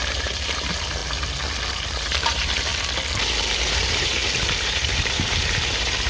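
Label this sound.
deep frying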